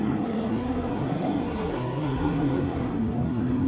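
Police siren wailing in slow rises and falls, about two cycles, over a patrol car's engine accelerating hard at highway speed, heard from inside the cruiser.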